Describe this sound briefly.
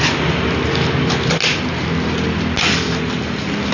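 Cardboard box being opened by hand: packing tape cut and torn and cardboard flaps crackling as they are pulled back, in irregular sharp snaps with several louder ones.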